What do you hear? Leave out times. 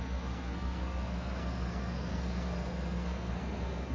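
Oilfield compressor package running steadily: the engine and compressor thrum with a fast, even beat.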